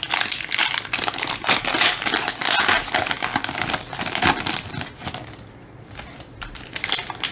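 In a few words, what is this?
foil wrapper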